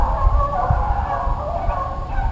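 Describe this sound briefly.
Wild turkeys clucking and purring: a continuous run of short, irregular calls.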